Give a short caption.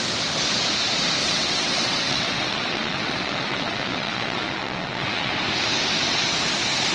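Small rocky mountain stream rushing over stones: a steady, even rush of water.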